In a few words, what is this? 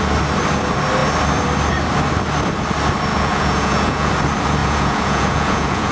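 boat engine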